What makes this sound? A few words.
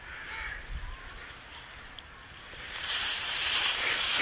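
hiss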